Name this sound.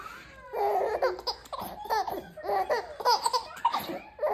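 baby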